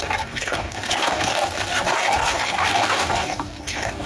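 Muddy, soapy water sloshing and splashing in a basin as hands churn and scrub a plastic toy in it, a continuous busy splashing with a brief lull near the end.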